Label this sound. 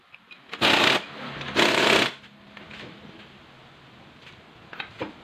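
impact wrench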